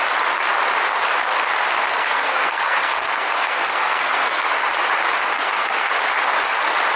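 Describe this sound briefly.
A large crowd applauding steadily, greeting a speaker who has just been introduced.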